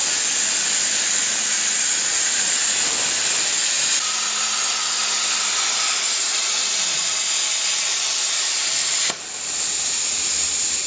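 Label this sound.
plasma cutter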